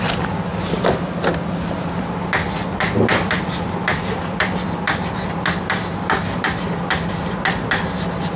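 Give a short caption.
Chalk writing on a blackboard: a long run of short, sharp taps and scratches as words are written out by hand, over a faint steady hum.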